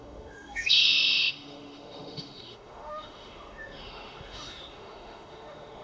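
Male red-winged blackbird singing once: a loud buzzy trill about half a second in, lasting under a second. Fainter high bird calls follow a few seconds later.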